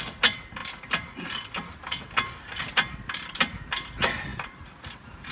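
Craftsman socket ratchet clicking in irregular runs as it is worked back and forth on a tight bolt in a steel hitch swing arm. The clicks thin out near the end, as the bolt seems to have stopped going down.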